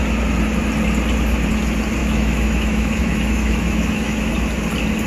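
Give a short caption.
Reef aquarium's pumps and circulating water: a steady hum with a continuous wash of bubbling, moving water.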